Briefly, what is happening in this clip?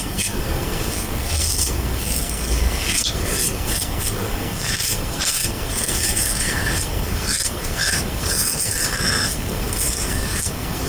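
Yaqi Final Cut adjustable safety razor with a Treet Platinum blade scraping through a week's lathered stubble: a long run of faint, short raspy strokes.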